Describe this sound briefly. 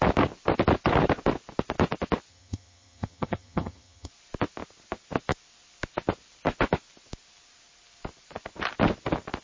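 Boeing PT-17 Stearman biplane's radial engine idling while the plane taxis, heard through the headset intercom as irregular pops and crackly bursts of engine and wind noise. The audio cuts out to dead silence between bursts, as the intercom gates on and off.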